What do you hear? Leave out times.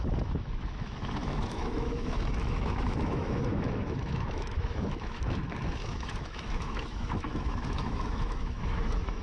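Specialized Demo Expert 2020 downhill mountain bike ridden fast down a dirt trail: a steady rush of tyres on dirt and wind, broken by frequent knocks and rattles of the bike over bumps.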